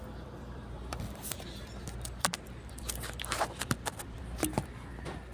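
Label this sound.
knocks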